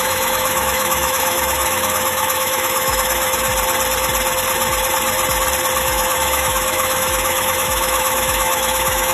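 Homemade syringe piston air compressor driven by a small DC gear motor, running steadily while it pumps air into a balloon: a constant motor whine over an irregular low knocking.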